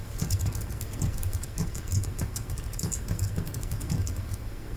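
Computer keyboard typing, faint: a quick run of keystrokes with a brief pause near the end.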